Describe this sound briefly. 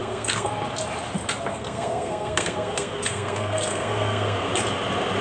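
Close-up eating sounds from a man eating rice with his fingers off a banana leaf: wet mouth and finger noises, with about six sharp clicks scattered through.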